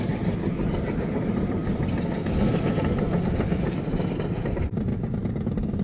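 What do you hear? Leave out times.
Wind buffeting the microphone, a steady low rumble.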